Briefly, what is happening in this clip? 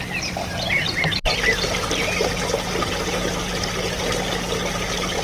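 Water from a small artificial-rock garden waterfall fountain trickling steadily. Birds chirp over it.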